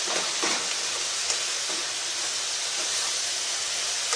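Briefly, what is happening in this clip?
Chicken and bean-sprout vegetable stir-fry sizzling steadily in a frying pan, with a spatula knocking and scraping against the pan now and then as it is stirred.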